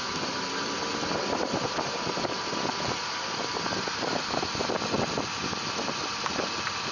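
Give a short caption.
Car driving slowly over rough, patched asphalt, picked up by a camera mic mounted low beside the front wheel.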